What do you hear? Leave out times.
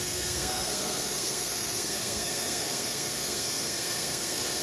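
A granite CNC machine's spindle spinning a diamond tool while a wet dressing stick is swept against it to dress the tool, with water spraying. The sound is a steady high hiss over a low rumble.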